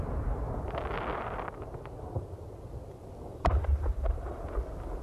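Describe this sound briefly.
Aerial firework shells bursting.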